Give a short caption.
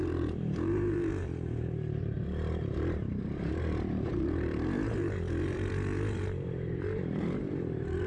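Kawasaki KLX110 pit bike's small four-stroke single-cylinder engine running under way on a dirt track, revving up and backing off as the rider works the throttle.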